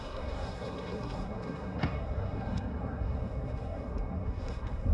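Water running steadily from a tap, rinsing wood splinters off chopped wild-pig bones, with one sharp knock about one and a half seconds in.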